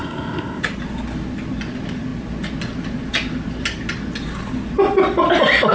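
A few faint clicks in a quiet room, then people laughing from about four and a half seconds in, with a high squeal that rises and falls near the end.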